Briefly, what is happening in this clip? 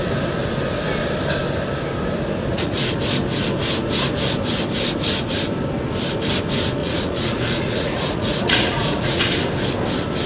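Hand sanding of a wooden part with blue abrasive paper.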